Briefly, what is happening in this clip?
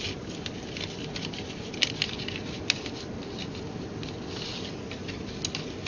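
Plastic coffee cup lid clicking and scraping on a vinyl floor as a cat bats and claws at it: irregular sharp clicks and short scratchy scrapes.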